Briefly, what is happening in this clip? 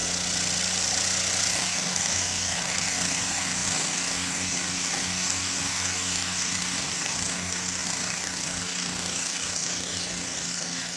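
X-Air microlight aircraft engine and propeller running steadily at taxi power.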